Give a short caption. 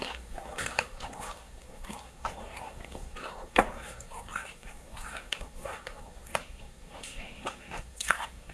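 Close-miked biting and chewing of churros, the crisp fried crust crunching in many small irregular snaps.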